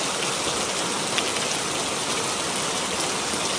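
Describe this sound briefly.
Steady rain falling, an even hiss with scattered sharper drop hits.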